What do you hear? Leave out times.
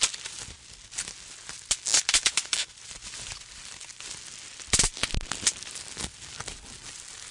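Plastic bubble wrap being popped by hand right at the microphone: sharp pops, single or in quick runs of several, with the plastic crinkling between them.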